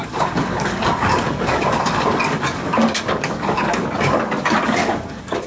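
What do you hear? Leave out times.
Sheep and a working dog moving about in a metal livestock crate, with hooves and bodies knocking and clattering against the floor and rails.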